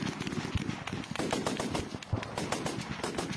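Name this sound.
gunfire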